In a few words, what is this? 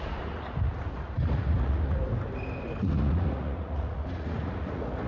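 table tennis ball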